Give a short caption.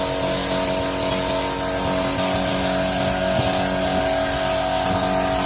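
Air spray gun hissing steadily as it sprays clear coat onto a motorcycle fuel tank, with a steady mechanical hum underneath.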